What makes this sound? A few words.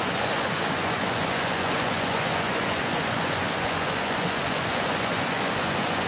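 floodwater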